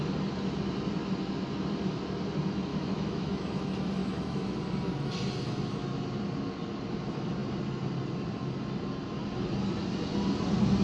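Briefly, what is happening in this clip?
Cabin sound of a MAN Lion's Classic city bus on the move: its MAN E2876 six-cylinder CNG engine running steadily with a low drone, with a couple of sharp knocks from the bus body and suspension.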